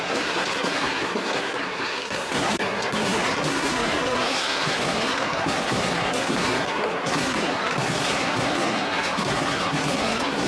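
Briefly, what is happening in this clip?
Aerial fireworks in a dense, continuous barrage of bursting shells and crackle.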